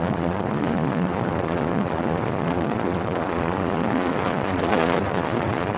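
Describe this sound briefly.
Steady rush of wind on the microphone from a moving vehicle, with the vehicle's road and running noise underneath.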